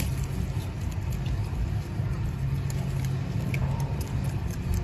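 Ring-tailed lemurs chewing and pulling at leaves close by: scattered crisp clicks and rustles over a steady low rumble.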